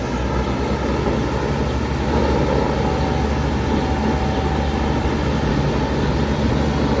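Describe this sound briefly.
2018 Bard 2.5-ton wall-hung heat pump starting up in heat mode.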